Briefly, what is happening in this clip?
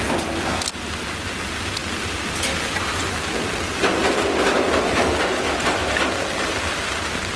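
Steady hiss of pouring rain, with the low rumble of a freight train of tank wagons rolling away underneath.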